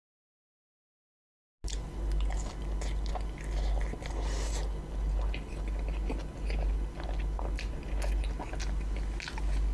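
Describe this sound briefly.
Close-miked chewing and biting of a toasted, meat-filled roti John bread roll: many short, wet, crackly mouth clicks.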